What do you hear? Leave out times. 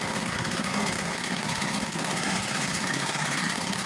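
1932 Evinrude Fisherman model 413 two-stroke outboard motor, a 4.1 hp battery-ignition engine, running steadily on its first start after storage, with its propeller churning the water in a test barrel.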